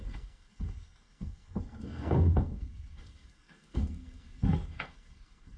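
An irregular series of dull thumps and knocks, about one every half second to second, with the loudest one about two and a half seconds in.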